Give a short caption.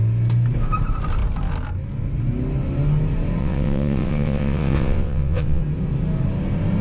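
Ford Fiesta's 1.0 Zetec Rocam eight-valve four-cylinder engine heard from inside the cabin, pulling hard under acceleration in a manual car.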